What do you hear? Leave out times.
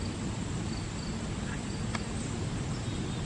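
Steady outdoor ambience: a low, even rumble under a constant high insect drone, with a few faint short chirps.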